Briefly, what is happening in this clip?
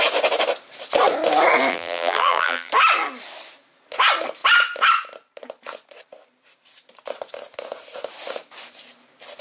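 Small puppy barking in short, high, repeated barks that come in quick clusters of two or three.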